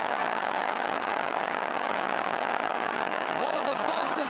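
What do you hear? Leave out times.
Large stadium crowd roaring and cheering a goal, a continuous loud roar.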